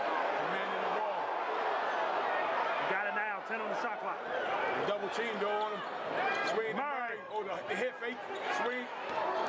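A basketball bouncing repeatedly on a hardwood court during live play, amid the voices of players and crowd in the gym.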